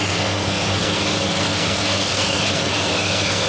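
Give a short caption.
Vacuum equipment running steadily while sucking out a grease trap: an even hiss over a low, steady hum.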